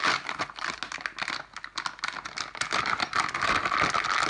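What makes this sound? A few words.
plastic bag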